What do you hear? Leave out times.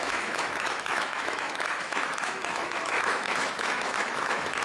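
Concert audience applauding. The applause breaks out suddenly and holds steady and dense.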